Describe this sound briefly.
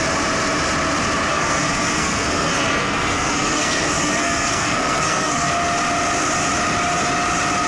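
Soviet-built 81-71 metro train running between stations, heard from inside the car.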